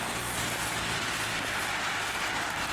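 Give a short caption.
Traffic on a rain-soaked road.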